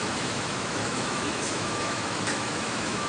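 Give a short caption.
Steady room tone: an even hiss with no speech, broken only by a few faint clicks.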